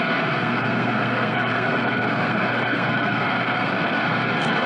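Zenith Trans-Oceanic R600 tube radio's speaker giving a steady loud hiss of static, tuned to the 80-meter amateur band just below 3.8 MHz in AM.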